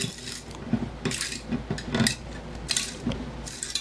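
Blasting media grit grinding between the vanes of a ganged radio tuning capacitor as its jammed shaft is forced round with pliers. It comes as a run of harsh scraping bursts, about one a second. The grit is lodged between the plates after media blasting, and the sound is "awful".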